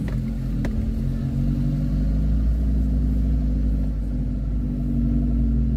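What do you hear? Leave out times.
Car engine and road rumble from a car driving slowly in town traffic. The engine note rises and falls several times as the car pulls away and eases off.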